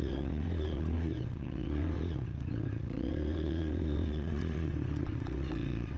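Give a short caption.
Dirt bike engine running hard along a wooded trail, close to the handlebars, its pitch rising and falling again and again as the throttle opens and closes.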